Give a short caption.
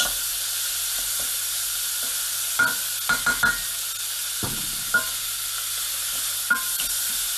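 Diced smoked pork belly sizzling as it fries in a stainless steel pot, rendering its fat.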